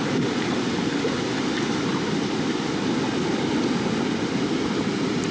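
Steady outdoor background hiss with a few faint ticks.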